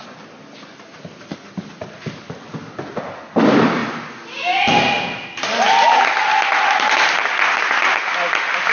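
Men's vault in a gymnastics hall: light footfalls of the run-up, then loud thuds of the springboard takeoff and landing about three and a half seconds in. Spectators then shout and clap in applause.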